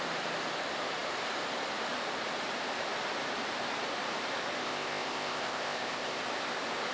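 Steady rushing of a waterfall, even in loudness.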